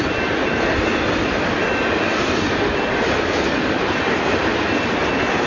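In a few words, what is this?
freight train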